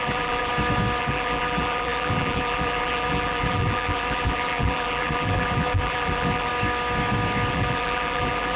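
Steady low electrical hum with several faint, even whining tones above it, and faint irregular low thumps scattered through it.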